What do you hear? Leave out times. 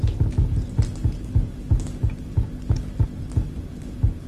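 Water dripping and splattering in irregular drops from a shower tap onto a concrete floor, a quick uneven pattering of taps and thumps.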